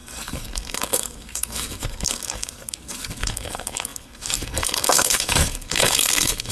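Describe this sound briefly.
Clear red slime handled by fingers and hands: sparse soft clicks and pops as it is poked.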